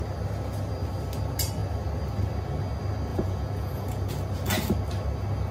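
A low, steady room hum with a couple of faint, short taps, from a kitchen knife cutting through sardine heads against a wooden cutting board.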